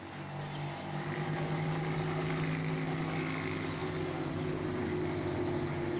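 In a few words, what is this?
engine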